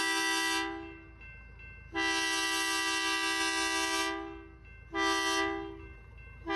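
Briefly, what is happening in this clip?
Locomotive horn sounding the grade-crossing signal as the train nears the crossing: two long blasts, one short and a final long one. Each blast is a steady chord of several notes.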